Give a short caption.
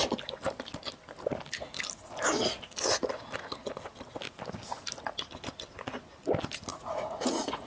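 Close-up eating sounds: wet biting and chewing of soft grilled eel, with a few louder bites and slurps.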